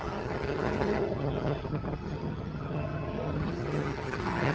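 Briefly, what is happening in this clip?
Two turbocharged BMW S54B32 straight-six drift cars revving up and down again and again while sliding, their engine pitch rising and falling, with the tyres squealing in bursts.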